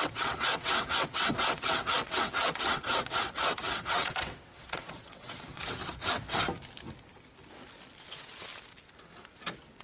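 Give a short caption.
Wooden-frame bushcraft bucksaw cutting through a log in quick, regular back-and-forth strokes.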